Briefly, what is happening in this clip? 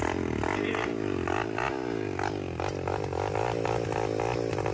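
Pit bike's small single-cylinder engine running and being revved, its pitch wavering up and down.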